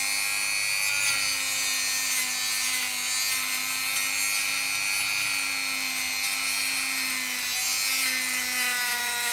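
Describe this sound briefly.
Dremel rotary tool with a cutoff wheel cutting into the plastic motor arm of a DJI FPV drone: a high motor whine with a hiss of cutting noise, its pitch sagging and wavering under load.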